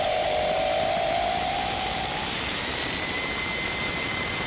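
Pneumatic air ratchet running continuously, spinning a loosened cylinder head bolt out of an LS3 V8: a loud, steady air hiss with a whine that fades out after about two and a half seconds.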